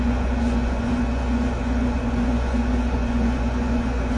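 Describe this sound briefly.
A steady low hum with an even hiss, unchanging throughout, like a fan, appliance or electrical hum in the room.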